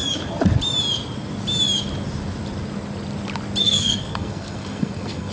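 A bird calling four times, each call a short, high note that slurs downward, and a dull low thump about half a second in.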